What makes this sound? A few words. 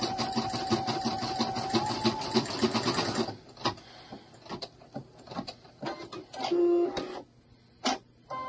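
embroidery machine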